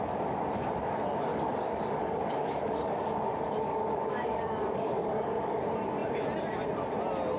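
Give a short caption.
A BART train car running at speed, heard from inside: a steady, loud rail noise with a constant two-note hum.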